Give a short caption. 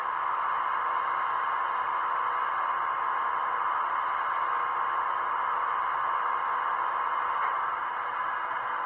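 Small electric motor of an N-scale Fleischmann BR 716 Beilhack snow-blower model running with a steady high whine and hiss.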